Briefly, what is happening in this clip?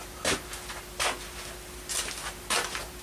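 Scattered light clicks and knocks of metal tools and parts being handled around a stopped metal lathe.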